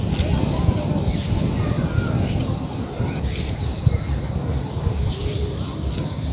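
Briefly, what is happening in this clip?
Insects chirping in a steady, regular rhythm of short high pulses over a low background rumble.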